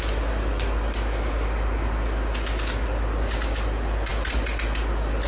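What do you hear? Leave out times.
Small kitchen knife cutting and scraping the thick peel off a raw green banana: an irregular run of crisp little clicks and scrapes, some in quick clusters, over a steady low hum.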